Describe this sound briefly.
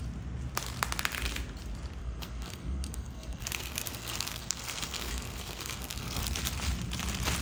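Plastic packaging crinkling and rustling as it is handled, with scattered small knocks, over a low steady hum.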